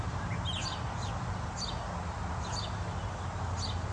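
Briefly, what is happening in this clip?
Small songbirds chirping again and again.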